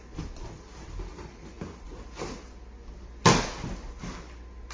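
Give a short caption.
A knife slitting the packing tape on a cardboard box: irregular scratchy strokes.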